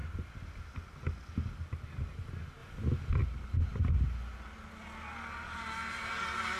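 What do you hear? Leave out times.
Wind buffeting and knocks on the camera's microphone.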